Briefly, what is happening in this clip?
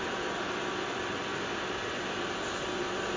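Inside a Singapore MRT train carriage.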